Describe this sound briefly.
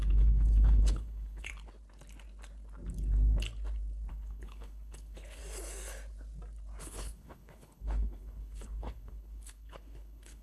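Close-miked eating: biting, crunching and chewing, with many small wet mouth clicks.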